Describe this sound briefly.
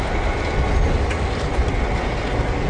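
Freight cars rolling past on jointed rail, the wheels thumping and clicking over the rail joints.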